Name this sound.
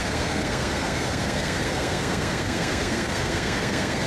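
ocean waves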